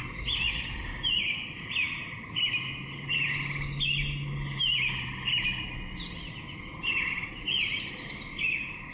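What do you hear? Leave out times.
Small birds chirping, many short chirps one after another, over a steady background hum.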